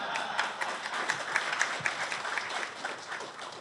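Audience applauding: a dense patter of many hands clapping that starts abruptly and thins out near the end.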